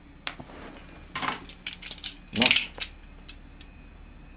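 Unsealing and handling the small packaging of a wireless earbuds box: scattered light clicks and taps, with one louder rustle or tearing of the wrapping about two and a half seconds in.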